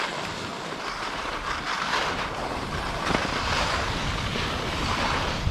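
Skis hissing over snow on a downhill run, with wind rushing over the microphone. Repeated swishes swell and fade, and the sound grows gradually louder.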